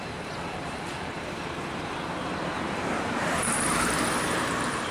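Steady city traffic noise and the low rumble of an approaching diesel train. It swells louder about three and a half seconds in, with a high hiss on top, then eases again.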